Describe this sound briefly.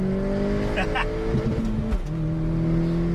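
Opel Corsa OPC 1.6 turbo four-cylinder under hard acceleration, heard from inside the cabin with its exhaust valve open.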